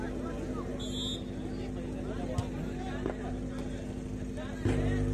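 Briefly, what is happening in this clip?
Crowd of spectators chattering at an outdoor volleyball match.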